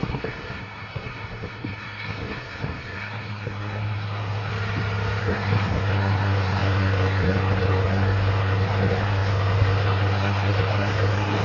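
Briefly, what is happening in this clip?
Versatile 750 four-wheel-drive tractor's diesel engine running steadily under load while pulling a speed disc.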